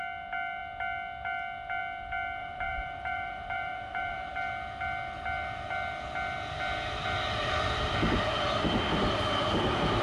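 Japanese railway level-crossing warning bell ringing a steady kan-kan, about two strokes a second. From about seven seconds in, an electric commuter train passes, and its running noise and rhythmic wheel clacks drown out the bell.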